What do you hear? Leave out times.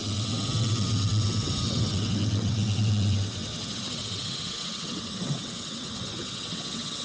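Conventional fishing reel in free spool, its spool spinning with a steady whir as a heavy jig of almost two pounds drags line down toward the bottom.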